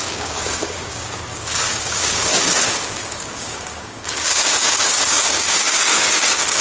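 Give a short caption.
Large plastic sacks of collected plastic waste crinkling and rustling as they are handled.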